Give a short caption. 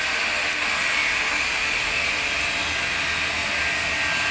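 Amada HA-250 horizontal band saw running, a steady mechanical whir from its motor and blade drive.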